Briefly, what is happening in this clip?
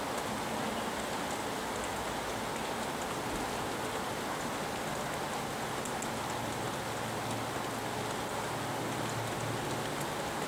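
Steady rain falling, an even hiss with occasional sharper ticks of individual drops.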